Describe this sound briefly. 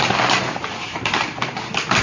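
Brown kraft-paper mailer bag being torn open and crumpled by hand: dense, irregular paper crinkling and rustling.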